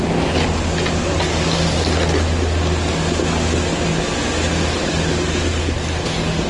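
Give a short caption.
Chairlift drive machinery at the top lift station humming steadily in a deep, even drone.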